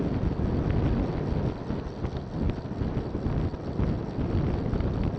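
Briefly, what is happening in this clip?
Wind buffeting the microphone of a camera on a moving bicycle.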